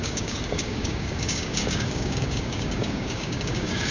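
Steady city street background noise, a low rumble of traffic, with faint crackles throughout.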